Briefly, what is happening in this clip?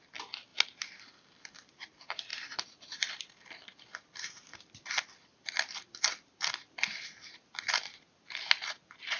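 A small spatula scraping and digging pressed glitter eyeshadow out of its palette pans.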